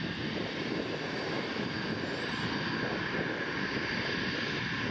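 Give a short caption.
Twin rear-mounted turbofan engines of a Gulfstream business jet running at taxi power: a steady jet rumble with a high, even whine over it, growing slightly brighter as the jet comes closer.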